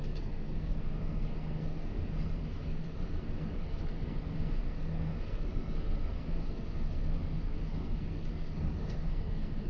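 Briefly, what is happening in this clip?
Volvo B9TL double-decker bus under way, heard from the upper deck: a steady diesel engine drone with road noise and scattered short rattles from the body over a bumpy road.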